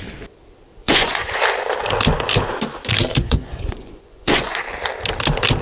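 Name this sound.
gunshot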